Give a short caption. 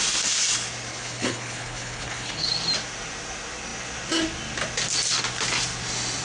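Reed pen scratching across paper as ink strokes are drawn, in short irregular strokes with small clicks and taps of the nib between them, over a steady low hum.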